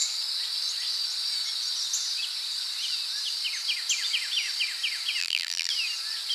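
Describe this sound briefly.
Outdoor nature ambience: a steady, high-pitched insect drone.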